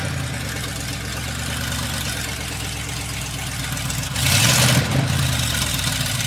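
Ford F-150 pickup's engine running just after being started, with one brief rev about four and a half seconds in as the driver gives it gas to drive the stuck truck out in two-wheel drive.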